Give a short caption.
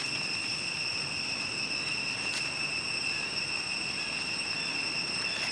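Continuous insect chorus: a steady high-pitched trill, with scattered light clicks over it.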